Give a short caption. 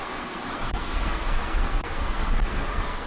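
Gusts of wind buffeting the microphone over a steady hiss of snowy street ambience.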